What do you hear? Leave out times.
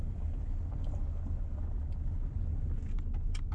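Car driving on a gravel road, heard inside the cabin: a steady low rumble of engine and tyres.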